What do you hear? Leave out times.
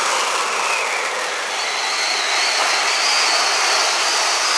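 Silver-spark ground fountain fireworks burning with a steady loud hiss.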